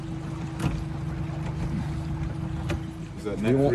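Boat motor running steadily: a low hum with a constant higher tone above it.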